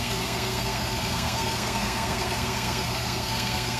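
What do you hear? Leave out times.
Tormach AF50 horizontal bandsaw running steadily, its blade cutting through a 3-inch square aluminum bar.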